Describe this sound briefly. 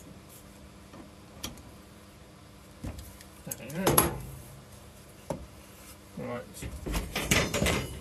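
Intermittent metallic clinks and knocks from hand work on copper pipe and brass valve fittings, with two brief hissing bursts.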